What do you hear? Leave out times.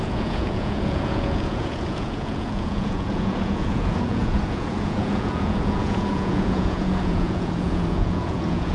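Motorboat engines droning steadily as boats power through choppy inlet water, mixed with breaking waves and the rush of wind on the microphone.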